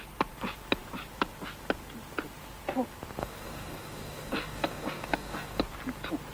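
Irregular sharp clicks and puffs from a healer's mouth, about two or three a second, with a short grunt about two and a half seconds in and a louder one near the end.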